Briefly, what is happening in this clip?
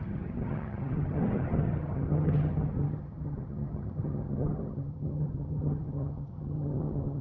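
Thunder in a rainstorm.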